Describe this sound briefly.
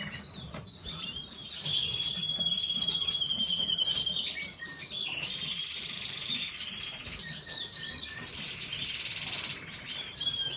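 Domestic canary singing.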